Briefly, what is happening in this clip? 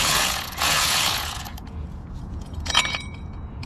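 Milwaukee cordless ratchet spinning out the 9/16 bolt of the track-adjuster cover plate on a Kubota KX91 mini excavator.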